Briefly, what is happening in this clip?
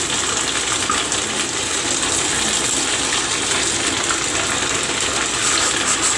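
Hot oil sizzling steadily as sesame-coated flattened-rice and potato fritters deep-fry in a kadai, with small scattered crackles and pops.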